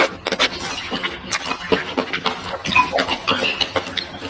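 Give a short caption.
Noodles being slurped from a bowl of broth and chewed.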